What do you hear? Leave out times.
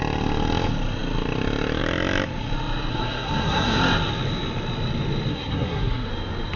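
ATV engine running as it is ridden.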